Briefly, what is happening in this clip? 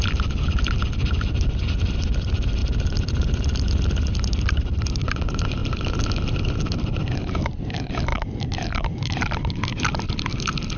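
ASMR 'helicopter' trigger made right at the microphone.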